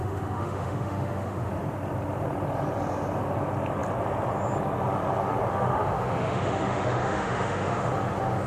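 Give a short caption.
Helicopter hovering overhead: a steady, even drone of rotor and engine.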